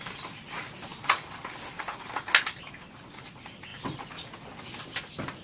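Soft, irregular clicks and rustles of a cycling helmet and face mask being put on and adjusted by gloved hands.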